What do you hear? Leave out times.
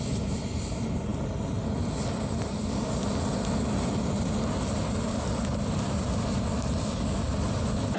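Steady rushing noise over a burning charcoal and wood fire in an iron fire bowl.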